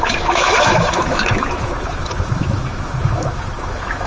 Brett Avenue, Takapuna, Auckland, New Zealand - Sea waves into lava log hole
Recorded with directional mic inside a lava hole by the beach, outer edge of the hole. Sounds of walkers in the distance.
26 August 2020, 14:56